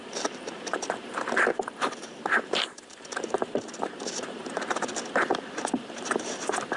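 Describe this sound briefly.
Craft knife blade cutting through a paper stencil on a cutting mat: a run of small, irregular scratchy ticks.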